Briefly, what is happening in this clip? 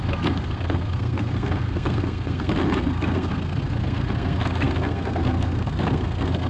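Jodel DR1050 light aircraft's four-cylinder piston engine running at low power with the propeller turning, a steady drone while it taxis on a dirt strip.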